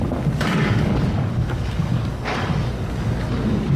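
Footsteps and shuffling of several people walking on a church floor, with small knocks and two louder scuffs, one under a second in and one about two and a half seconds in.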